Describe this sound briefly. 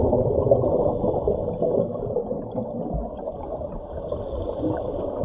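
Muffled underwater sound of scuba diving: the rushing and gurgling of divers' regulator breathing and exhaled bubbles.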